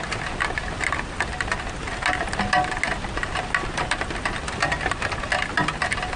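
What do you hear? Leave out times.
Light rain falling on a terracotta tile roof: a steady patter with many sharp, irregular taps of individual drops and drips.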